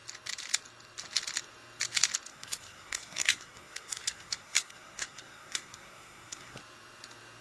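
Plastic Rubik's Cube layers being turned by hand: a quick run of light clicks and clacks that thins out to a few single clicks and stops after about six seconds.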